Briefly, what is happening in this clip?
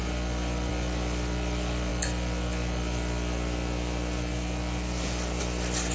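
Steady electrical mains hum.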